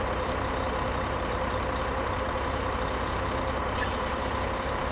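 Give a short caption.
Scania R420 truck's inline-six diesel running steadily at low revs.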